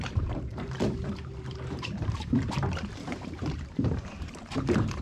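Irregular knocks and clunks on a small aluminum jon boat, with a little water movement alongside.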